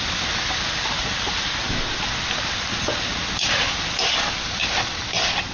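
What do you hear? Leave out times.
Minced fish sizzling as it fries in a wok.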